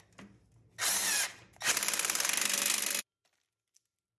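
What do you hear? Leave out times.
A handheld power tool runs in loud bursts.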